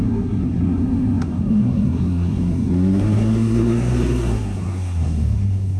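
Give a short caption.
Side-by-side UTV engine working up a steep rutted dirt climb.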